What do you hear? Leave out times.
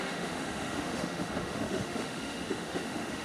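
Amtrak locomotive horn sounding a series of chord blasts for a road crossing.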